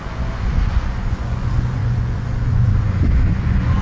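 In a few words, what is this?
outdoor ambience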